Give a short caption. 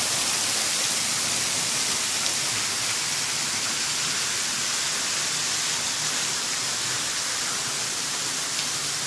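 Small waterfall: a thin curtain of water falling onto rocks, heard as a steady, fairly loud splashing hiss.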